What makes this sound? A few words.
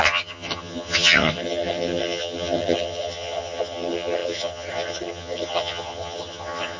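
water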